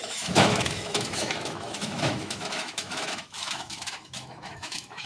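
Caged birds in an aviary: a busy run of short calls and rustles, loudest about half a second in, thinning out towards the end.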